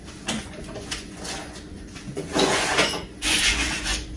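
A window being opened by hand: a few clicks and knocks, then, from about halfway in, louder rattling and scraping from the handle and sash as it swings open.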